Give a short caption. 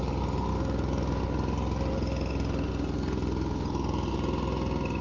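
Small engine of a backpack power blower running steadily while it broadcasts granular fertilizer over a corn crop, with a steady rush of air.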